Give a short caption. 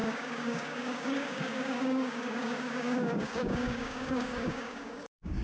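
A mass of honeybees buzzing at a hive, close to the microphone.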